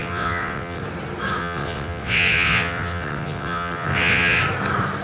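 A crow cawing: three loud, harsh caws about two seconds apart, with fainter calls between them. Near the end a simple tune of stepped notes begins.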